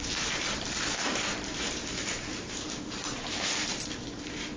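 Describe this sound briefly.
Paper wrapping crinkling and small plastic clicks as a handheld device is unwrapped and handled, thinning to a few scattered clicks.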